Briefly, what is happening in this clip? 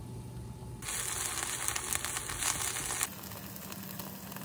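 Diced potato, onion and green onion sizzling as they stir-fry in a non-stick pan, with a spatula scraping and clicking against the pan.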